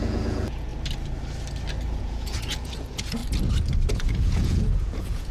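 A boat's engine hums steadily, then cuts to an uneven low rumble that swells loudest around four seconds in, with scattered sharp clicks and knocks.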